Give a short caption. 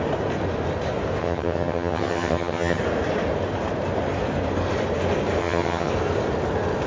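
Freight train of covered grain hopper cars rolling past at close range: a steady rumble and clatter of steel wheels on the rails, with a few faint, brief squeals.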